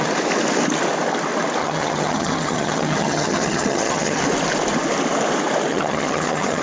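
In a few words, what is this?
river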